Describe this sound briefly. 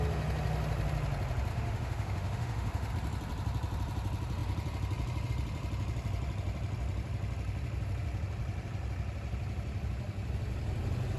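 Ditch Witch AT32 directional drill's engine running steadily with a low hum.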